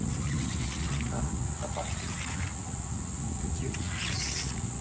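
Steady high-pitched buzzing of a tropical insect chorus, over a low rumble, with a few faint clicks and a brief hiss about four seconds in.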